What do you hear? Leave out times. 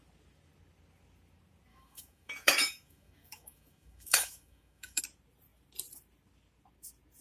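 Metal hand tools clinking and knocking, about ten separate clinks.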